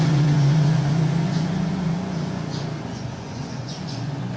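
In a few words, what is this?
engine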